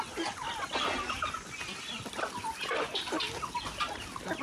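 A backyard flock of chickens clucking all around, many short overlapping calls, with a brief sharp knock or rustle near three seconds in.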